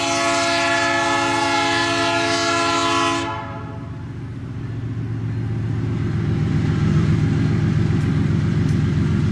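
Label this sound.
train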